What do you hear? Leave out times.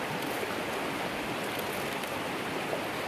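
Steady rushing of flowing river water, with a few faint crisp clicks of a knife slicing through a leek into a wooden bowl.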